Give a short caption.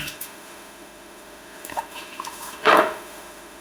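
A liquor bottle and a drinking glass being handled to pour a drink. Three sharp glass knocks.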